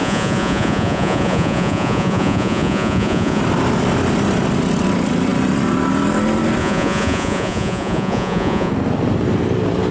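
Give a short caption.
Motorbike and scooter engines running and pulling away in busy road traffic. The engine notes rise in pitch as bikes accelerate, over a steady wash of traffic noise.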